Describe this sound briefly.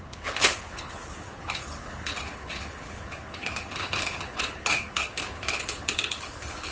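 Hot wire foam cutter being drawn through a foam block along the edge of a template: a steady faint hiss with scraping and irregular small clicks, and a few sharper clicks.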